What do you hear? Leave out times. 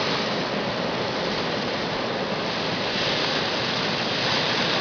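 Strong bora wind gusting through a palm tree's fronds.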